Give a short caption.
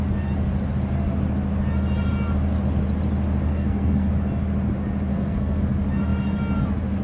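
Steady low drone of a small fishing boat's 110 kW inboard diesel engine under way, with herring gulls' short cries a few times over it.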